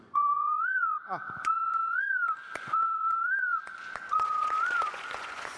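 A boy whistling into a microphone: five whistled notes, each a held tone of about a second that ends in a quick rise and fall. Scattered claps sound between them.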